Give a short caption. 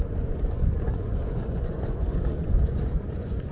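Outdoor street ambience: a steady low rumble of traffic and air.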